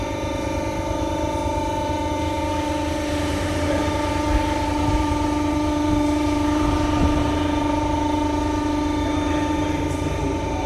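Steady electric hum of a lift platform's drive, with added mechanical noise and a few light knocks in the middle as the roller-conveyor deck rises out of its pit.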